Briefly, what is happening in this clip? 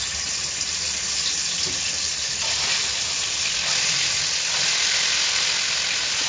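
Yogurt-marinated chicken pieces sizzling as they are laid into shallow hot oil in a kadai.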